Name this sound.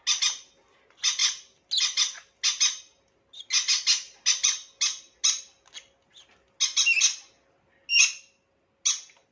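lovebird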